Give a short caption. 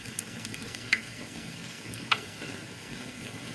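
Cream and eggs being whisked by hand in a tin pail.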